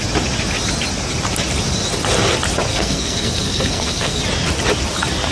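A dog licking and nibbling food crumbs off a wooden cutting board: small, irregular clicks and smacks of tongue and teeth against the wood.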